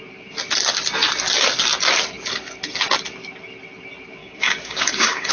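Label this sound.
wrapper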